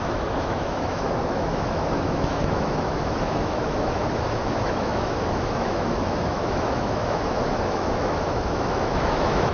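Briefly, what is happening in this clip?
Steady rushing noise of the Great Falls of Paterson, water pouring behind and under the ice of the frozen falls.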